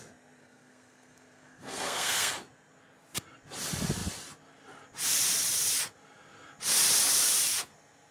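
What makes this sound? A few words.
hiss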